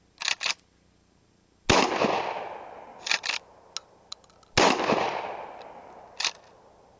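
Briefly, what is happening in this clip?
Six blasts from a Winchester SXP 12-gauge pump-action shotgun with an 18-inch barrel.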